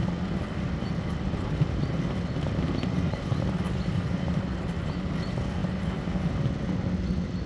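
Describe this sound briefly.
A moving e-bike's riding noise: a steady low hum over an even rumble of tyres on the road, with a few faint ticks.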